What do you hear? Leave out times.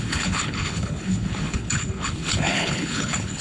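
Scattered faint metallic clinks of a heavy steel tire chain's links as the chain is gripped and strained against a tractor tire.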